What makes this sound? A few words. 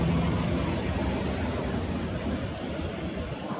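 jet airliner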